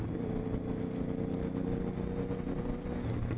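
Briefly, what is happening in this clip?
Motorcycle engine under way, heard from the bike itself, with heavy wind buffeting on the microphone.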